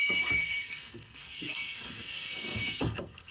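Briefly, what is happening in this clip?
Fly reel's drag whining as a hooked skipjack tuna pulls line off the reel.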